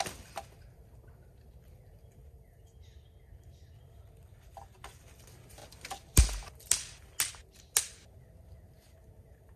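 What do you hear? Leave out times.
Dry wood being handled at a campfire.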